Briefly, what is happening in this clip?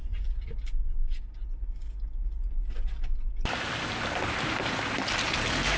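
An SUV rolling slowly down a dirt trail, heard as a steady low rumble from inside the cab.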